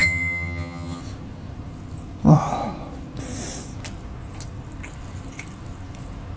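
A man sighing: a short low groan with falling pitch about two seconds in, then a breath blown out through pursed lips. Near the start a short, high, steady tone lasts about a second.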